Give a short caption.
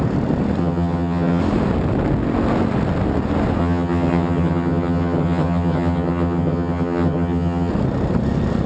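Dirt bike engine running hard along a trail, its note rising and falling with the throttle.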